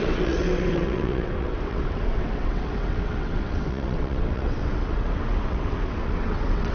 Hbf, Halle (Saale), Deutschland - main station, small hall ambience
strolling around at Halle, main station
(Sony PCM D50, Primo EM172)
Halle (Saale), Germany, 27 October 2016, 20:15